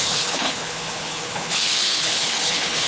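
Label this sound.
frying pan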